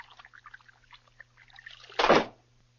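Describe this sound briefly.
Water splashing in a bathtub.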